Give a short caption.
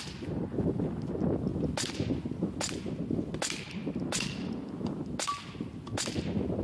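Semi-automatic .22 LR rifle, an AR-15 with a Tactical Solutions .22 conversion upper, fired about sixteen times.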